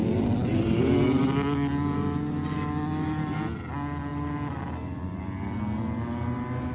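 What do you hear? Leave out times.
Several two-stroke ATV race engines revving, their pitch rising and falling with each throttle change and gear shift.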